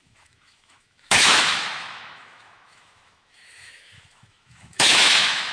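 Two gunshots about four seconds apart, each ringing out across the open field and fading over about a second and a half.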